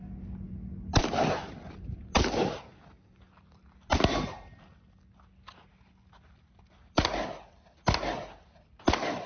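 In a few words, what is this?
rifle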